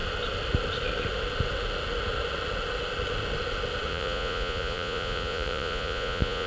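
Homebuilt axial-flux brushless motor (3D-printed ABS and polycarbonate, six coils, eight N50 magnets) running steadily at about 5,800 rpm under a hobby ESC: a constant hum and whine made of several steady tones, with a few faint clicks.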